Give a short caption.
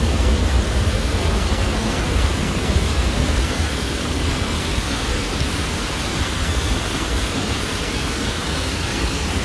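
Water cascading down a stone wall water feature: a steady rushing splash.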